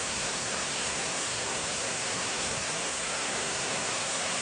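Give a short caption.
Water pouring over an ice-coated waterworks overflow weir and churning into the basin below: a steady, loud rushing.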